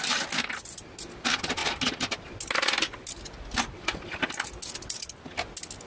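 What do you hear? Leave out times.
British coins (£1 coins and other change) clinking and sliding on a desk as they are counted by hand and pushed into small groups.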